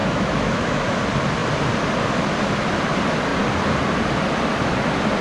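River water pouring steadily over a low, gently sloping cascade, an even rushing noise with no change.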